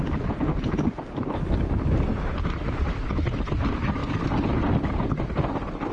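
Wind buffeting the microphone and the tyres of a Specialized Turbo Levo Gen 3 e-mountain bike rumbling over a dirt forest trail at speed, with many short knocks and rattles from the bike over roots and bumps.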